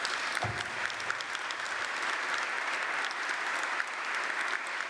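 An audience applauding steadily: many hands clapping at once, with a dull low thump about a second in.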